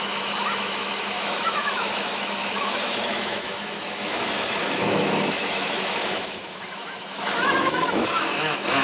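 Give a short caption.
Metal lathe running, its cutting tool turning a metal workpiece held in the chuck: a steady scraping rasp.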